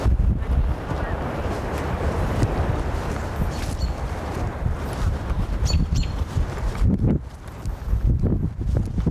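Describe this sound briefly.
Outdoor ambience of a group on foot: heavy wind noise on the microphone, footsteps and indistinct voices, with a few short high bird chirps.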